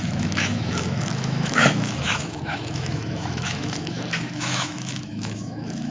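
Street dog making short vocal sounds, the clearest about one and a half seconds in, over a steady low hum.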